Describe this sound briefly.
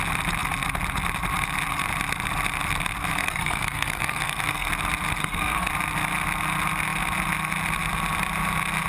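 Racing go-kart engines running hard, their pitch slowly rising and falling with the throttle, heard from a camera mounted on a kart.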